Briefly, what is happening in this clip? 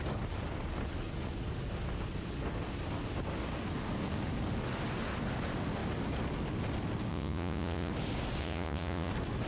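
Loud, steady rumble of wind buffeting the microphone, with vehicle noise mixed in.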